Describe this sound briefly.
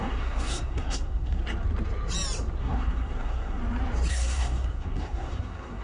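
Absima Sherpa RC crawler's small electric motor and gears whining faintly as it creeps along, with a few short high-pitched chirps scattered through.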